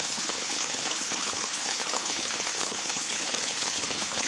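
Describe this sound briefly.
Heavy rain falling steadily, an even unbroken hiss throughout.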